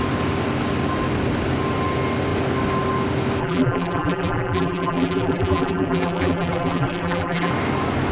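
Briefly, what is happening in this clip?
Steady drone of running machinery: an engine-like hum with a few constant pitched tones over a rumble, holding an even level.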